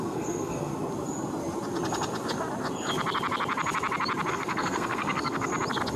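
Male flame bowerbird's display sound during its courtship dance: a rapid rattling train of about a dozen clicks a second. It sounds strange, almost robotic, and starts about two seconds in, growing loudest in the middle.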